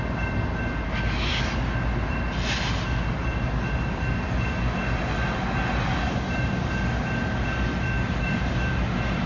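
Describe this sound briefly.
BNSF intermodal freight train rolling past, a steady rumble of cars on the rails.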